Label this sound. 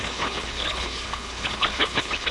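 rat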